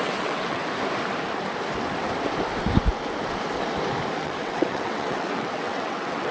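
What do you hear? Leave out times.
Small river rapids rushing steadily, a constant even wash of water over rocks.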